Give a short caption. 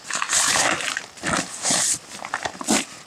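Tent fabric and its stuff sack rustling and crinkling as they are pulled out and handled, in irregular bursts with a few short pauses.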